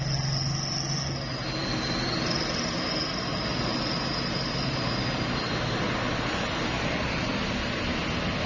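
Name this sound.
truck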